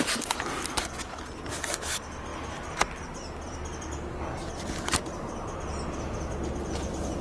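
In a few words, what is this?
footsteps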